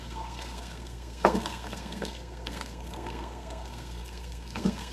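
Wooden spoon stirring sauced macaroni and cheese in a ceramic bowl, a soft wet sound, with two sharp knocks of the spoon against the bowl, about one and a half seconds in and again near the end.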